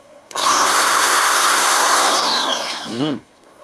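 Reaim 500 W corded hammer drill run free with no load: the trigger is pulled about half a second in, the motor spins up with a short rising whine, runs for about two seconds, then the trigger is released and it winds down with a falling whine near the three-second mark.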